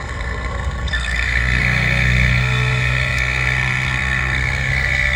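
Refrigeration vacuum pump running steadily. About half a second in its sound changes, growing louder with a stronger hum and an added high whine, as the Schrader core tool is opened and the pump starts pulling vacuum on the mini split's line set.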